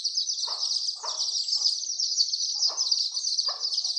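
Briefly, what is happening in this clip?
A brood of Aseel chicks peeping continuously in a dense, high chorus.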